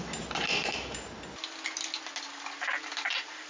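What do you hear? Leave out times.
Scattered light metallic clicks and taps of a screwdriver prying C-clips off the pivot pins of an Allis-Chalmers 310 tractor's front axle.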